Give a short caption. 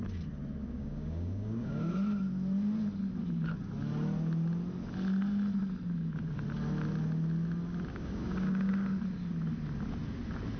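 Turbocharged 2.4-litre KA24DET four-cylinder heard from inside the car, accelerating hard: the engine note climbs and drops back several times as it is run up through the gears.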